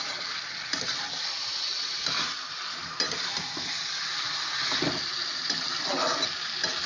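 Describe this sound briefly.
Chicken, potato and onion sizzling in oil in a kadai while a metal spatula stirs and scrapes through them, with irregular clicks and knocks of the spatula against the pan. This is the kosha stage of the curry, the pieces being fried down with steady stirring.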